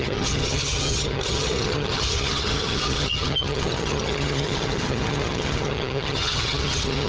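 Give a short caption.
Charter fishing boat's engine running at idle, a steady hum and rumble under a rush of wind and sea.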